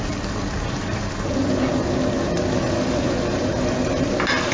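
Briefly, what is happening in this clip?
Mutton pieces in thick masala frying steadily in a metal pot on the stove.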